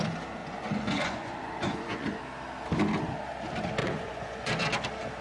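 Tracked skid-steer loader's engine running steadily while its bucket pushes broken driveway concrete. The chunks scrape and clatter, with repeated sharp knocks and a quick cluster of them about four and a half seconds in.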